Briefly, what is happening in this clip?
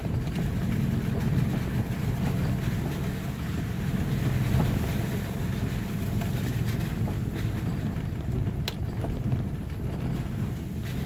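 Toyota FJ Cruiser's V6 engine running at low speed, with tyres working over a rough dirt forestry track, heard from inside the cabin. A few sharp knocks and rattles come as it bumps along.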